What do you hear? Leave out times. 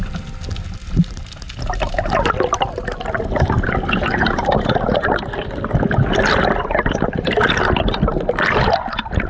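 Water gurgling and sloshing around an underwater camera as a diver swims.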